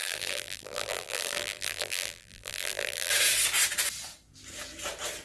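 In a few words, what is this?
scouring pad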